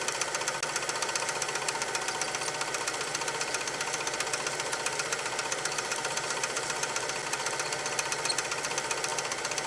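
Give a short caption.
8 mm film projector running: a steady, fast mechanical clatter from the film-advance mechanism with a constant motor hum.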